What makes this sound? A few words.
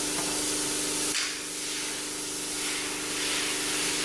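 hiss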